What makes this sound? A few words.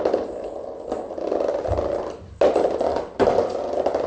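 knock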